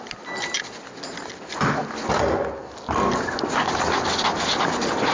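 A couple of sharp clicks, then a door thumps open about two seconds in, after which the sound opens out into a steady outdoor background.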